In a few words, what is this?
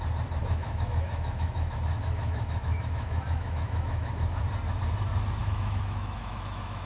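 tank engine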